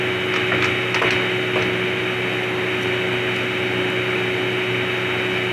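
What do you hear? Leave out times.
Steady electrical hum and hiss with one constant tone, broken by a handful of faint clicks.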